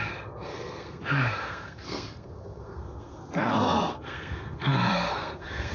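A man's heavy, excited breathing: about five voiced gasps and sighs, each falling in pitch, the loudest a little past halfway through.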